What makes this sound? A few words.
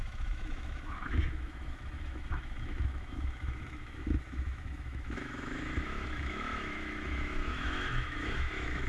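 dirt bike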